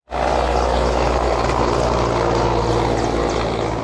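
Indian Air Force Mi-17V5 helicopter passing low overhead, its rotor and engines making a loud, steady drone that cuts in suddenly just after the start.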